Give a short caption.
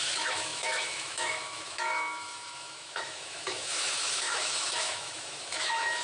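Leafy greens sizzling as they stir-fry in a stainless steel wok, turned continuously with a wooden spatula. The spatula gives frequent sharp knocks and scrapes against the pan over a steady hiss.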